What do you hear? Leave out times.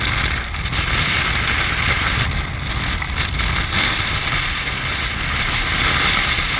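Wind rushing over the microphone of a camera mounted on a land yacht's mast while the craft sails.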